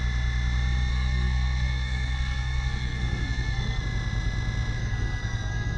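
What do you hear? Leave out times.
Lama V4 RC helicopter's electric motors and rotors, heard from on board, whining steadily with a slightly wavering pitch over a low buzz.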